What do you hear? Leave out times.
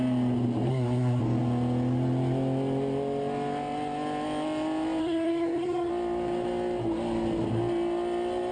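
1972 Triumph GT6's straight-six racing engine at full race pace, heard from inside the cabin. The revs climb and fall with several gear changes, dropping sharply at each shift.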